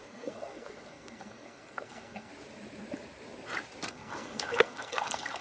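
Shallow stream trickling over rocks, with a few light clicks and knocks from about four seconds in as hands work the fish and cast net on the stones, and the water louder near the end as hands reach into it.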